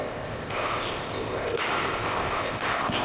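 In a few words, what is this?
badminton racket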